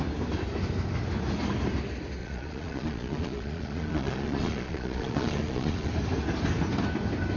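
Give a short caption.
Freight train cars rolling past at close range: a steady, loud rumble of steel wheels on the rails with clattering from the cars.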